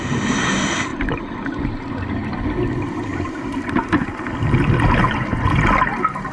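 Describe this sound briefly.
Scuba diver breathing through a regulator underwater.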